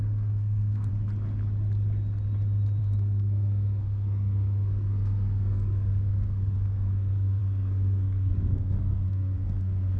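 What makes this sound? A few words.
engine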